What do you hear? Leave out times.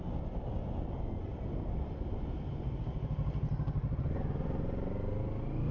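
Kawasaki Z650's parallel-twin engine with stock exhaust, heard from on the moving bike under heavy wind noise on the microphone.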